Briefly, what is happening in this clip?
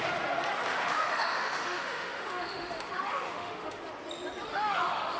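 Futsal players' shoes squeaking on a wooden sports-hall floor.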